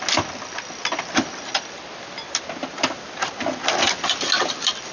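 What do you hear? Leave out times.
Irregular sharp taps and clicks, some single and some in quick clusters.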